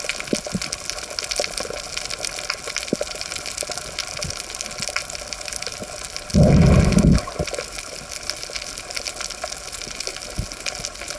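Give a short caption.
Underwater reef ambience.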